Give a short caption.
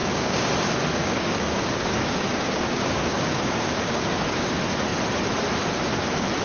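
Swift rocky stream rushing over boulders and through small cascades, a steady, unchanging rush of water.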